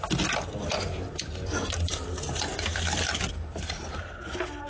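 Irregular light clicks and knocks of hands handling parts and plastic wiring connectors in an engine bay.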